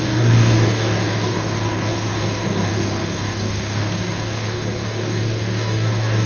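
A steady low mechanical hum, like a motor or engine running, coming in just after the start and holding one pitch throughout.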